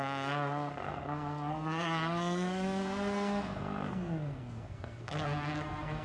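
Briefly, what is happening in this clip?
A race car's engine is pulled hard, its pitch climbing under acceleration.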